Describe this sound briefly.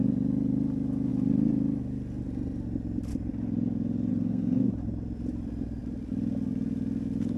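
Yamaha Ténéré 700's parallel-twin engine heard from the moving bike.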